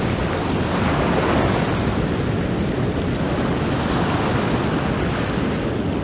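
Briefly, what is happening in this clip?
Rough ocean surf breaking over a rocky shore.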